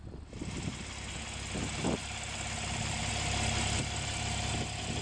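Porsche 911 Black Edition's flat-six engine idling steadily, growing slightly louder, with a few light knocks at the very start.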